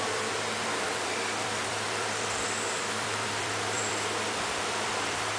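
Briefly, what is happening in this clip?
Steady room noise: an even hiss with a constant low hum underneath.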